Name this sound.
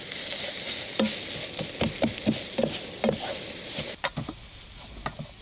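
frying pan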